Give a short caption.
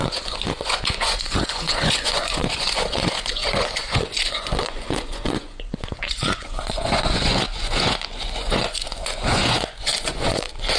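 Crushed ice being bitten and chewed close to a clip-on microphone: dense, irregular cracking and crunching that goes on almost without a break.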